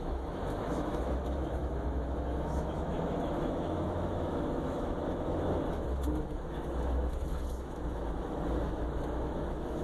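Cabin sound of a 2015 Prevost commuter coach under way: a steady low engine drone with road and tyre noise.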